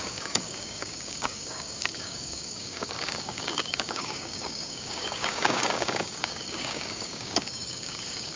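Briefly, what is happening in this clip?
Crickets chirring steadily, with scattered footsteps, clicks and a few short rustles from someone moving about nearby.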